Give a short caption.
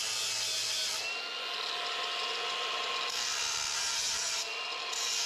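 An angle grinder runs with a steady high whine as its wheel grinds the carbide teeth of a stump grinder's cutter wheel. The grinding comes in passes broken by short gaps.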